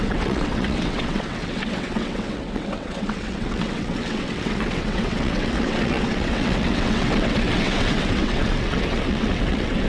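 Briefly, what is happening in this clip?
Mountain bike's Maxxis Forekaster knobby tyres rolling over a thick layer of dry fallen leaves on a forest trail.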